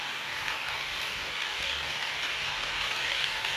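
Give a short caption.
HO-scale model train, an Re 4/4 IV electric locomotive hauling a rake of passenger coaches, rolling along the track as a steady fine rattle of small wheels on the rails.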